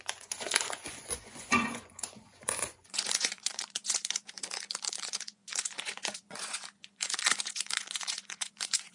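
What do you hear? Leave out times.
Clear plastic wrappers on individually packed cookies crinkling in short, irregular bursts as the cookies are handled and lifted out of a cardboard box.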